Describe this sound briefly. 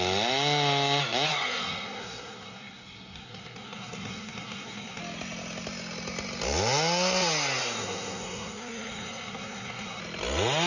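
Large professional two-stroke chainsaw cutting wood at high revs, its pitch wavering and sagging under the load of the cut. Several times it drops back toward idle and sweeps back up to full throttle.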